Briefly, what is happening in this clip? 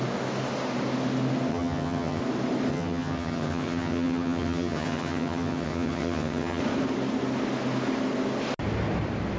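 Twin outboard engines on centre-console boats running at speed: a steady engine hum over the rush of spray and waves.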